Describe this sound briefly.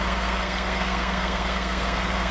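Fire engine's diesel engine idling steadily.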